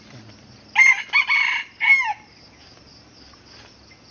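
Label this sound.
junglefowl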